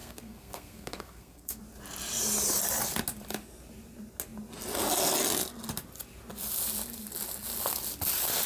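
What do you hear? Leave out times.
Plastic shrink wrap being torn open and peeled off a cardboard box, crinkling and crackling in irregular bursts with sharp snaps.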